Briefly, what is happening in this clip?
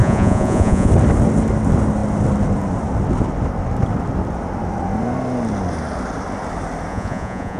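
Honda CBR600RR's inline-four engine and heavy wind rush on the microphone as the bike slows from highway speed.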